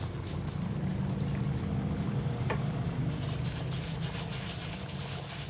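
Chicken adobo sauce simmering in a pan, bubbling and sizzling with a fine crackle that grows louder about three seconds in, over a steady low hum.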